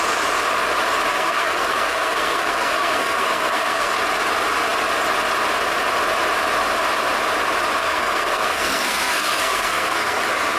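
Jeep engine running and its tyres working in deep snow as it backs out of a snowbank, heard from a distance as a steady rushing noise that swells briefly near the end.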